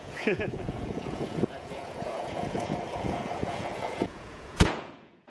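Two revolver shots about a second apart near the end, each a sharp crack with a short echo off the concrete walls; the first is the louder. Before them, a steady rushing noise with muffled voices.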